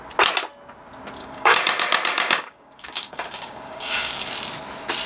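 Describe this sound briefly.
Well D-90F battery-powered airsoft gun (P90 style) firing BBs: a single shot.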